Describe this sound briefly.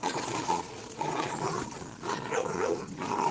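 Presa Canario puppies growling and barking in play as they tug and wrestle over a rope.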